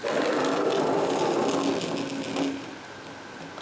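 Drawing wheel marking a curved line on paper as it is run along the edge of an acrylic circle ruler: a steady scratching with fast faint ticks that dies away after about three seconds.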